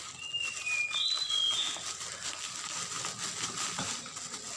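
Black plastic parcel wrap crinkling as it is pulled and snipped with scissors. Over it, a bird sings one short whistled phrase of falling notes, about half a second to two seconds in, and this is the loudest sound.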